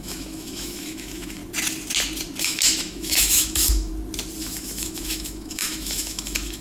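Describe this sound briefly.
A sheet of paper being folded and creased by hand into a makeshift scoop: scattered soft rustles and crinkles, with one low thump late on.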